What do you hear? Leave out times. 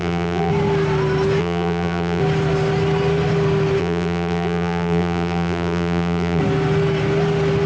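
New Holland TM120 tractor's diesel engine running steadily under plowing load, heard from inside the cab, with a steady whine over the engine's drone.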